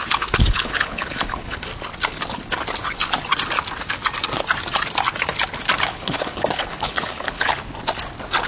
Pigs in mud eating
chewing, field-recording, munching, pigs